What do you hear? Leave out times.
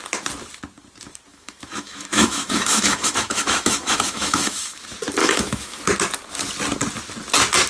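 Cardboard box being opened by hand.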